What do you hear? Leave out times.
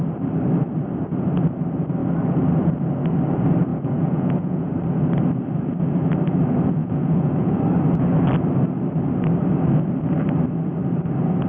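Jet airliner cabin noise in flight: a loud, steady, low rush of engine and air noise heard inside the cabin, with a few faint brief clicks.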